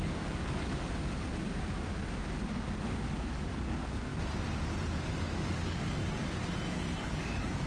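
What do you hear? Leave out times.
Road traffic with heavy diesel truck engines running, a steady loud low hum with no sudden events.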